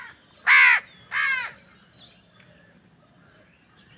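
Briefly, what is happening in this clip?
House crows cawing.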